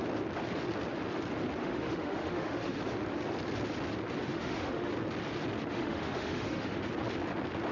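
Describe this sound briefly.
Steady rush of wind buffeting the microphone, with the low drone of a motorbike's engine and tyres under it, while riding at speed along a road.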